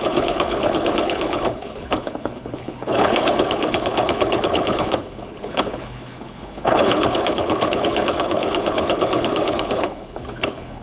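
Electric sewing machine stitching a quarter-inch seam through a quilt sandwich of border strip, quilt top, batting and backing. It runs in bursts of two to three seconds with short stops between them.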